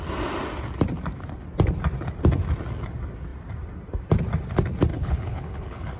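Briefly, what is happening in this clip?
Aerial fireworks shells bursting in quick, irregular succession.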